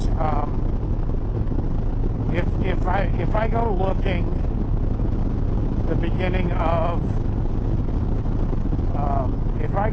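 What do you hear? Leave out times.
Harley-Davidson Sport Glide's V-twin cruising at a steady highway speed, its engine note buried in a constant rush of wind and road noise on the handlebar camera's microphone.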